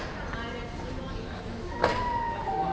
Ascolto il tuo cuore, città. I listen to your heart, city. Several chapters **SCROLL DOWN FOR ALL RECORDINGS** - Ferragosto noon bells in the time of COVID19 Soundwalk
Ferragosto noon bells in the time of COVID19" Soundwalk
Chapter CLXXXI of Ascolto il tuo cuore, città. I listen to your heart, city
Sunday, August 15th, 2021, San Salvario district Turin, walking to Corso Vittorio Emanuele II and back, crossing Piazza Madama Cristina market. More than one year and five months after emergency disposition due to the epidemic of COVID19.
Start at 11:46 a.m. end at 00:33 p.m. duration of recording 37’27”
The entire path is associated with a synchronized GPS track recorded in the (kmz, kml, gpx) files downloadable here: